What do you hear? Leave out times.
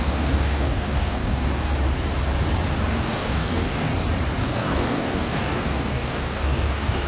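Self-serve car wash high-pressure spray wand blasting water onto a car.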